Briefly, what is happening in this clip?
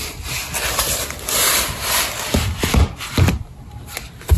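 A kitten clambering over cardboard LP sleeves: soft, irregular rubbing and scuffing of paws and fur on card.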